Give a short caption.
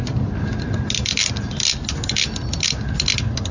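Socket ratchet clicking in quick runs as it is swung back and forth on a bolt of a motorcycle's rear brake caliper.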